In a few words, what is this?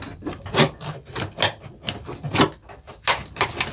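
wooden sticks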